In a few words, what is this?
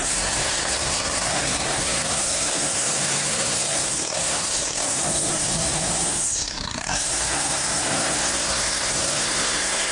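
string trimmer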